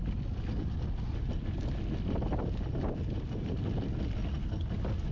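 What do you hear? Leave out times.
Loud, steady rumble of a boat under way, with wind buffeting the microphone.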